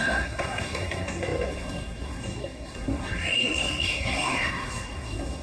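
People's voices in the background, with one long high-pitched call about halfway through over a steady low rumble.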